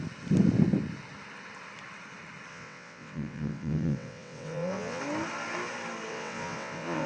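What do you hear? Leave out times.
Infiniti G35 coupe's V6 engine revving up and down over and over as the car slides in circles on wet pavement, each surge of revs joined by the hiss of the rear tyres spinning through water.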